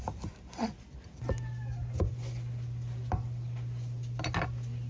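Kitchen knife slicing ripe jackfruit flesh into strips on a wooden cutting board: irregular sharp knocks of the blade on the board. A steady low hum comes in about one and a half seconds in.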